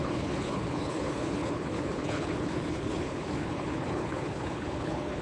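Steady low rumble of a large airport terminal hall, even in level throughout.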